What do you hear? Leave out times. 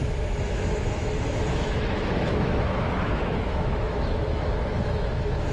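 Steady road, traffic and wind noise heard while riding a bicycle through city streets.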